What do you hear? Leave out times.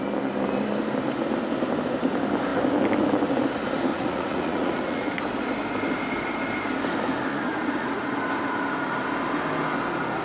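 A car moving off from a stop and picking up speed in city traffic.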